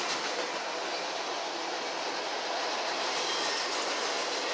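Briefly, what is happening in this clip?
Freight train's autorack cars rolling steadily past, with the even noise of steel wheels on rail.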